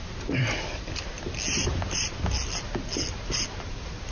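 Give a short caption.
Spinning reel being cranked, its gears clicking and rattling in short spells, as a fish is played on a bent rod. A low rumble runs underneath.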